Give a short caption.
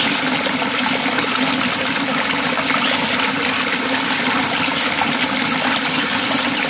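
Water running steadily down a small hose-fed gold sluice box and spilling into a pan, with a steady low hum underneath.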